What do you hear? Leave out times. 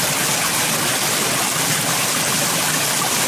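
Steady rushing of running water, like a flowing stream, unchanging throughout.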